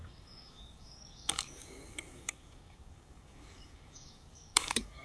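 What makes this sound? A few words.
hand tools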